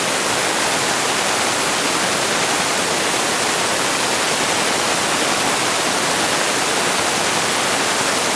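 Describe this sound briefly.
Top Fuel dragster's supercharged nitromethane V8 running during a pit warm-up, heard only as a steady, harsh hiss that overwhelms the microphone, with no engine note or rhythm coming through.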